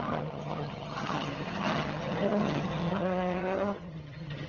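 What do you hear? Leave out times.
Rally buggies' engines at high revs on a dirt stage, heard across several cuts.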